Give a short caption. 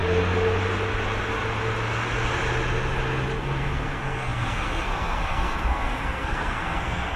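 Airbus A321LR jet engines on landing approach as the airliner passes close by.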